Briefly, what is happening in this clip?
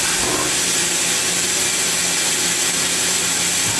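Fadal 4020HT vertical machining center's spindle running free at 1200 RPM on a dry run, not cutting: a steady low hum over a broad hiss.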